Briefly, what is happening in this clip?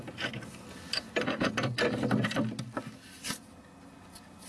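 Socket ratchet wrench clicking in quick runs as it turns the bolt that mounts a new idler pulley and lever under a mower deck.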